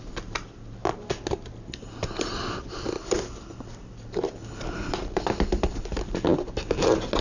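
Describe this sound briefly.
Cardboard product box being worked open by hand: fingers rub, scrape and pick at the card, with irregular crackles and sharp snaps of card being pulled.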